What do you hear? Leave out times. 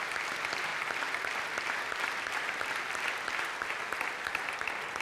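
A large audience applauding.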